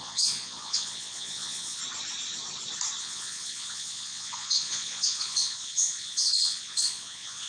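Steady high drone of insects, with short sharp bird chirps: a few spaced ones early, then a quick run of about seven in the last three seconds.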